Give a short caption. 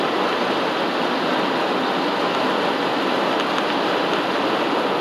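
Steady rush of road and wind noise from a car driving along, heard from inside the car.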